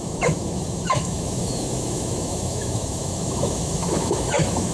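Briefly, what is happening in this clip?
Short, sharp bark-like animal calls over steady outdoor background noise.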